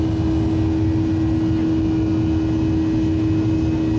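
Cabin noise inside a Boeing 737-800 climbing after takeoff: the steady drone of its CFM56 turbofan engines, a constant low hum over a rumbling roar.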